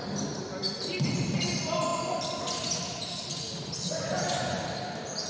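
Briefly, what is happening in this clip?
A basketball bouncing on a hardwood court during play, with players' and coaches' voices calling out, all echoing in a large sports hall.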